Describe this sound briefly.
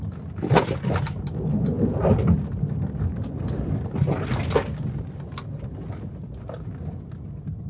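Cabin noise of the F-150 Lightning Switchgear electric truck driven hard off-road on a muddy dirt track: a steady low rumble from the tyres and suspension, with scattered clicks and knocks and a few louder surges over rough ground, and no engine sound.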